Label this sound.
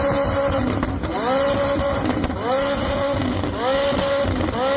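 car engine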